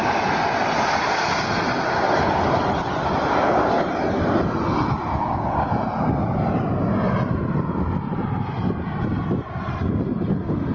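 Radio-controlled model Eurofighter Typhoon jet running its jet engine at takeoff power as it rolls, lifts off and climbs away: a loud steady rush whose high end fades over the second half as the model flies off.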